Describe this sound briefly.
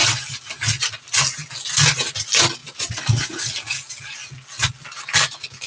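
Foil trading-card pack wrappers being torn open and crinkled by hand, with the cards inside handled and set down. Many sharp, irregular crackles and snaps.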